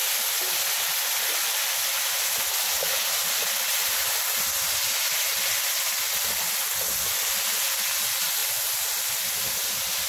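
Eggplant cubes freshly added to potato wedges, sizzling steadily in hot oil.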